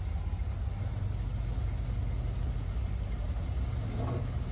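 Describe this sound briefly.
A motor vehicle's engine running steadily with a deep drone.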